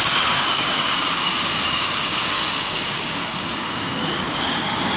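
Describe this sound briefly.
F/A-18 Super Hornet jet engines (twin General Electric F414 turbofans) running as the jets taxi on a carrier flight deck: a loud rushing hiss with a high turbine whine that slowly rises and falls in pitch.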